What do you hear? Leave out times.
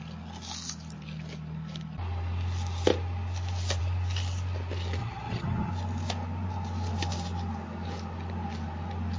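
Wet mouth and lip sounds.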